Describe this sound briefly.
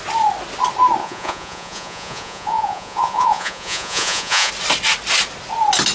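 Small clicks and rustles of hands working on the wiring of an ultracapacitor bank.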